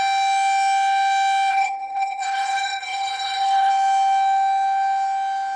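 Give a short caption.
Federal Signal 2001-130 rotating outdoor warning siren sounding a steady-tone noon blast.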